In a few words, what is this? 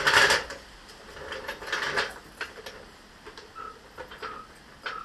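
tools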